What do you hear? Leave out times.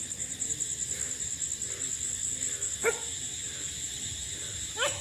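A dog giving a few short, separate barks.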